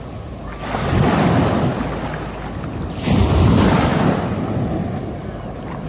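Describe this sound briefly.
Small sea waves breaking at the shoreline and washing up a sandy beach.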